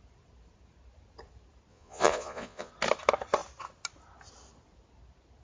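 Handling noise: a quick run of small clicks and taps from about two to four seconds in, over a quiet room.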